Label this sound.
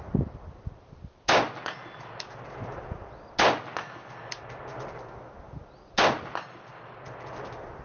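rifle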